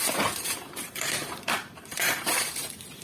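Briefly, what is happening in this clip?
Hands rummaging through parts in a workshop: scattered clicks, rustles and light knocks.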